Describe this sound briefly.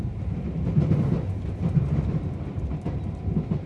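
Limited express electric train running on the line, heard from inside the carriage: a steady low rumble of wheels on rail.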